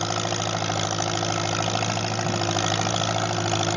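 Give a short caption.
Farmall H tractor's four-cylinder engine running steadily under load, pulling a plow through sod.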